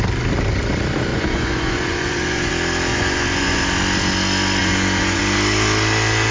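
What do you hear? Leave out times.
An ATV's engine runs loudly while it is ridden along a dirt track. Its pitch rises and falls as the throttle is opened and eased.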